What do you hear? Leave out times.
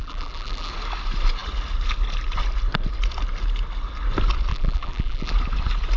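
Sea water sloshing and splashing against an action camera at the surface.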